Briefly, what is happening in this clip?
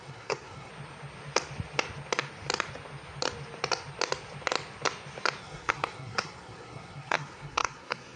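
Fingers pressing down the bubbles of a large silicone push-pop fidget toy one after another.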